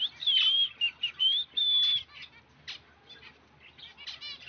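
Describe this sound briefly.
Zebra finches calling with short, repeated chirps, answering a person's whistling.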